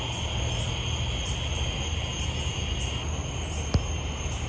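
Steady, high-pitched chirring chorus of insects; the highest strand fades out about three seconds in. A single faint click comes about four seconds in.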